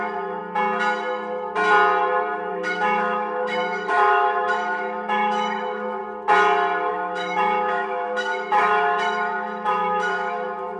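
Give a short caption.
Several swinging church bells ringing together in a full peal, their strokes overlapping with no pause.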